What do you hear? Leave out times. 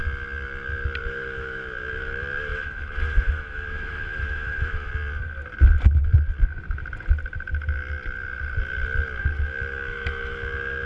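65cc two-stroke motocross bike engine heard from an onboard camera, revving up and dropping off again and again as the rider throttles through corners and over jumps. Heavy rumble and occasional knocks from wind and bumps on the mount lie under it.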